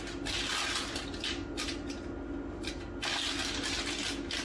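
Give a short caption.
Hands pulling apart and working soft hamburger-bun dough against a stainless steel bowl.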